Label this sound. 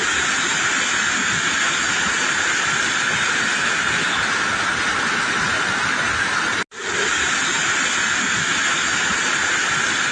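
floodwater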